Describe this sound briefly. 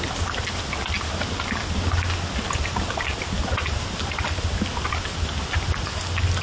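A Roosevelt elk right at the trail camera, making scattered small crackles and clicks at close range over a low steady hum.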